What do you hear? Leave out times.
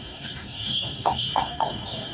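Crickets chirring steadily in a high pitch, with a few faint short taps scattered through.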